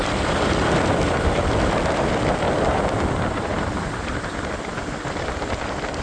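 Steady rushing air and machinery noise inside a running make-up air unit, its blowers moving air past the turning heat wheel; it swells a little a second or two in, then eases.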